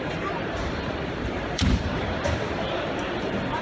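A single sharp bang about two seconds in, much louder than everything else, over a steady background murmur of crowd voices.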